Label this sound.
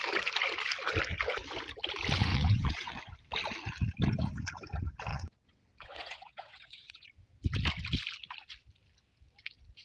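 wading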